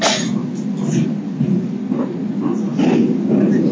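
Kintetsu Urban Liner limited express train running, heard from inside the passenger car as a steady low rumble of wheels on rail. A sharp click or knock comes about a quarter second in.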